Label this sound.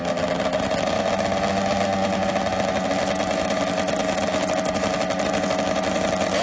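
snowmobile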